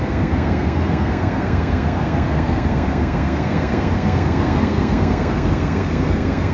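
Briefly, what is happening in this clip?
Ocean surf breaking on the shore below, heard from high above as a steady, even wash with no single wave standing out.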